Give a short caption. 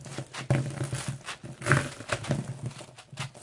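Hands crumbling and squeezing a pressed slab of baking soda and scouring-powder cleanser and rubbing the loose powder between the fingers. The result is an irregular run of soft, crisp crunches and crumbles, with a few louder crunches now and then.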